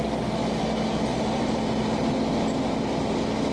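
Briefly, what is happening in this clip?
Heavy-duty tow truck's diesel engine running steadily: a constant drone with a low, even hum.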